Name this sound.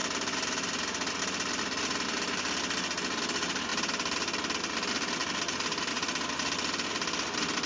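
RC car engine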